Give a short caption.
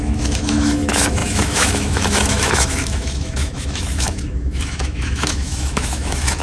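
US paper banknotes being counted by hand: bills flicked and slid off a stack one after another, giving irregular crisp paper rustles and snaps.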